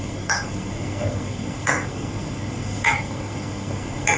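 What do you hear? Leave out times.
About ten faint, sharp clicks and taps at irregular intervals as small watercolour paint tubes are handled, tapped against the lemons and plate, and set down on the tabletop.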